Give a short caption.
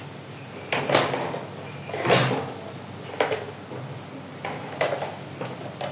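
Scattered light knocks and rustles, about eight in all and spaced irregularly, of a pair of espadrille shoes being picked up and taken away by hand.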